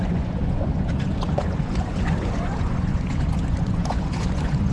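Steady low rush of river water churning below a dam, with a few faint clicks.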